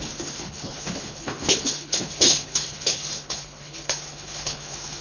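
Golden retriever puppies jostling at a food bowl: a quick run of short, sharp clicks and squeaks, loudest about one and a half to two and a half seconds in, over a low steady hum.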